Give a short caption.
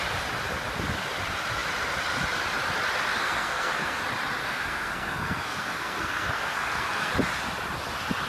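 Wind blowing across the microphone.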